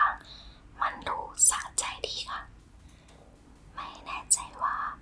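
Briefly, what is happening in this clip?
A woman whispering in short phrases.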